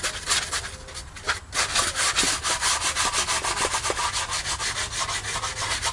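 A fine abrasive sponge, wet with WD-40, scrubbed rapidly back and forth across the aluminium gasket face of a Renault F7P 1.8 16v cylinder head. It gives a quick, steady run of rasping strokes as it lifts surface grime without removing metal.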